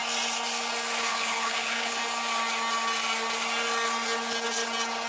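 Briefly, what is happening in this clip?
Oscillating multi-tool with a pointed sanding pad grinding flaky rust and scale off a steel battery tray.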